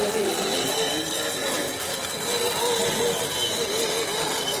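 Model railway locomotive's small electric motor and gears whirring as it runs along the track, a wavering mid-pitched hum with a thin steady high whine above it.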